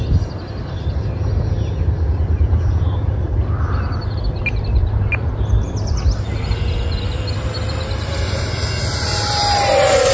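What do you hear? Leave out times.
Electric radio-controlled model airplane making a low pass.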